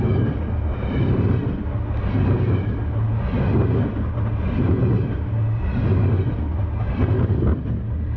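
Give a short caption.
Freight train cars rolling past at close range: steel wheels rumbling loudly on the rails, with a repeating clickety-clack as the wheel trucks pass over the rail joints.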